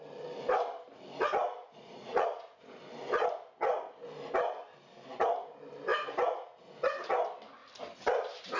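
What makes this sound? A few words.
dog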